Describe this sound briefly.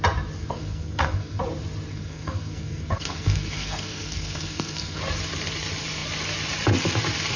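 Vegetables and bean sprouts sizzling in hot oil in a nonstick frying pan while a wooden spatula stirs and scrapes them.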